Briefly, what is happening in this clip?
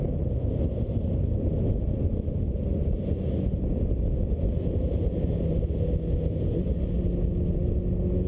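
Heavy wind buffeting on the camera microphone of a riding motorcycle, over the Suzuki Bandit's inline-four engine humming along.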